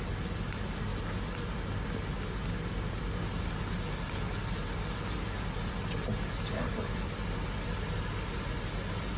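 Steady low background hum, with faint scattered light clicks and taps as salt is shaken from a salt container into a hand and sprinkled over flour in a steel bowl.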